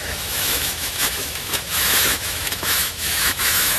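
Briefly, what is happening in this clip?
Irregular rubbing and scuffing sounds, fairly quiet, with no engine running.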